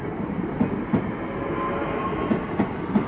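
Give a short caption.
Class 466 Networker electric multiple unit pulling away and passing close by. Its wheels knock over rail joints in close pairs, over a steady whine and running noise.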